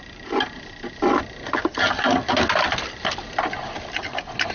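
Plastic wiring-harness connectors and their wires rattling and clicking as they are handled by hand, in a run of short clicks that is busiest around the middle.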